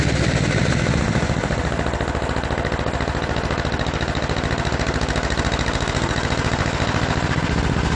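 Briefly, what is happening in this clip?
John Deere 420 crawler's two-cylinder engine running steadily as the crawler pushes snow with its blade.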